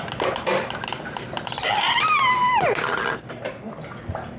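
Irregular light clicks and taps of handling close to the microphone, fingers working a fidget spinner at the lens. About one and a half seconds in comes a short whine that climbs a little, then drops steeply and stops.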